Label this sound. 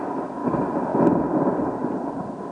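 thunderstorm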